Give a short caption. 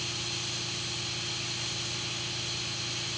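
Air rushing through the valve of a 20.8R38 tractor inner tube: a steady, unbroken hiss with a constant low hum under it.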